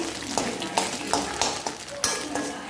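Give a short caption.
Scrambled egg frying in oil in a black kadai, sizzling, while a metal spatula stirs it and scrapes against the pan in frequent short strokes as chili powder is mixed in.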